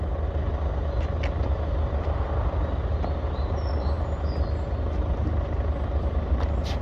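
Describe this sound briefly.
Steady low rumble of a road vehicle waiting, with a faint steady hum, and a few short bird chirps.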